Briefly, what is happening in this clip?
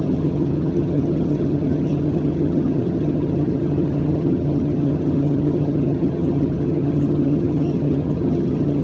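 Cabin noise inside a Boeing 737-300 climbing after takeoff: the steady low roar of its CFM56-3 turbofan engines and the airflow past the fuselage, unchanging throughout.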